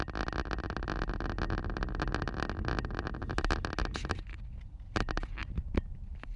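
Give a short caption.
Car being driven along a road: steady low engine and road noise, with irregular buffeting and knocks on the camera's microphone.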